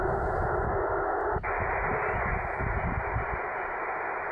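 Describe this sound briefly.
Yaesu FT-450D HF transceiver hissing with shortwave band noise in single-sideband mode, the static squeezed into a narrow telephone-like band. Propagation is very poor and no clear station stands out.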